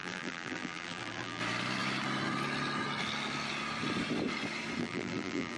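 A motor vehicle's engine running and gradually fading, with a few low knocks about four and a half seconds in.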